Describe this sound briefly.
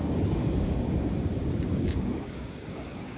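Wind buffeting a phone microphone over surf washing up the beach, a dense low rumble with no speech.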